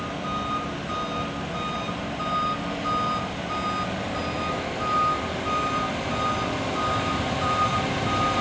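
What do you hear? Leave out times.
Iveco Trakker concrete mixer truck reversing, its reverse alarm sounding a steady, evenly spaced beep. The diesel engine grows louder as the truck comes closer.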